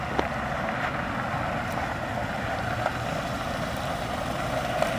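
Lexus LX470 driving slowly in a tight circle, a steady low vehicle sound with a few faint ticks and no tyre chirping: with open differentials and an unlocked center differential, the drivetrain is not binding.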